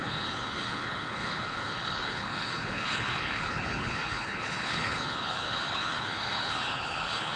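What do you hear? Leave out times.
Radio-controlled scale Huey model helicopter in flight: a steady high whine of its motor and rotor.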